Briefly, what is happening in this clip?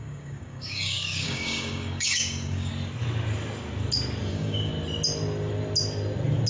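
Fischer's lovebird calling: a few loud shrill calls.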